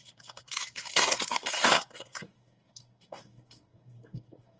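Trading card pack wrapper torn open and crinkled, a loud dense crackle lasting about two and a half seconds, then a few soft clicks as the cards are handled.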